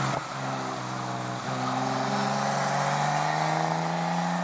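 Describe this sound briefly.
Nissan R32 Skyline coupe driven hard around an autocross course: the engine revs up and drops again and again through the turns, with tyres squealing at times as the car slides.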